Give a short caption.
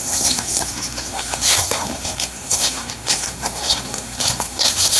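Die-cut flake stickers crinkling and rustling as they are shuffled and sorted in the hands: quiet, with irregular sharp little crackles and clicks throughout.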